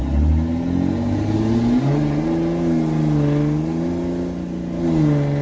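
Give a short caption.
Ram 2500's 5.9 Cummins turbo diesel heard from inside the cab while driving, pulling through the gears, its pitch holding, rising and stepping between shifts.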